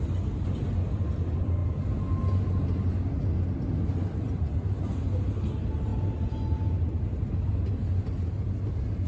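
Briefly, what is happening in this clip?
CSX intermodal freight train's double-stack container cars rolling past, a loud, steady rumble of wheels on rail.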